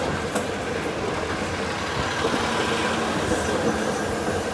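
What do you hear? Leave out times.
F Market streetcar rolling along its track, heard from inside through an open window.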